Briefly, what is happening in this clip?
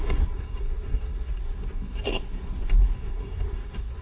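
Low rumble of a car driving on a wet road, heard from inside the car.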